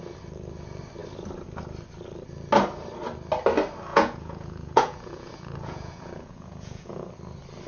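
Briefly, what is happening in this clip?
A mother cat just after giving birth, purring steadily with an even, pulsing rumble while she licks her newborn kitten.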